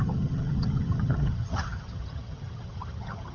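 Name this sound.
boat motor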